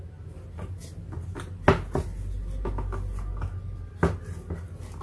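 Wooden rolling pin worked over soft dough rounds on a marble countertop: a low rolling rumble with two sharp knocks, the louder one about two seconds in and another just past four seconds.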